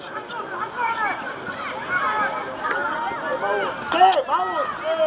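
Overlapping shouts and calls from several voices across a football pitch, many short rising-and-falling cries at once, with a single sharp knock about four seconds in.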